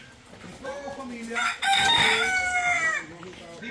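A rooster crowing once: one call about two seconds long, starting about a second in, its pitch falling away at the end.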